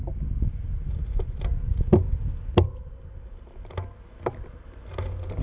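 Road bicycle rolling along, heard through its handlebar-mounted camera: a low rumble with scattered sharp clicks and knocks from the bike and mount. The rumble eases in the middle and builds again near the end.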